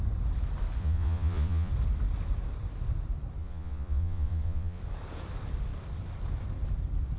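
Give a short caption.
Wind buffeting the microphone over the steady rush of water from a Pershing 88 motor yacht's wake as it passes at speed.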